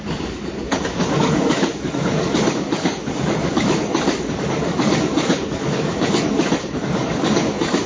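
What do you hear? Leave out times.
Electric commuter train passing close.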